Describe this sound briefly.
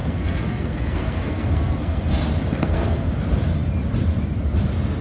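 Empty freight flatcars rolling past: a steady low rumble of steel wheels on rail, with scattered sharp clicks and clanks.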